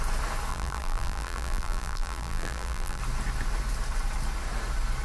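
Hands squeezing and pressing coarse, wet karamani (black-eyed pea) vada batter in a stainless steel bowl, with a soft crackling patter and a few faint ticks, over a low steady hum.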